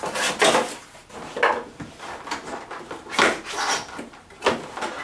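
Cardboard laptop box and its inner cardboard packaging being handled and pulled apart: a series of sharp scrapes and knocks, about four of them standing out.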